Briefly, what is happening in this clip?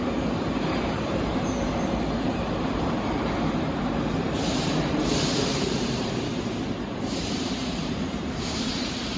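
An 81-717/714 metro train pulls into the station alongside the platform, with a continuous heavy rumble of wheels and running gear and a low motor hum.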